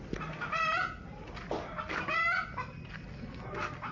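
Ayam bangkok (Thai game fowl) chickens calling from their coops: two short calls, each rising then holding, about a second and a half apart.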